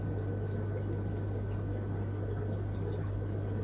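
Aquarium equipment running in a fish room: a steady low hum with water trickling and bubbling from the tank filters.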